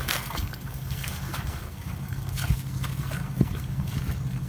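Shallow water sloshing and splashing as a bamboo pole is worked through a weedy ditch, with scattered short splashes and knocks over a steady low hum.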